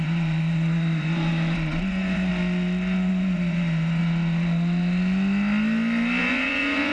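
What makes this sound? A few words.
motorcycle engine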